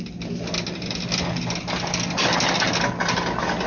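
Shopping cart rolling over a hard store floor, its wheels and wire basket rattling with scattered clicks under a steady low hum. The rattle gets denser a little past halfway.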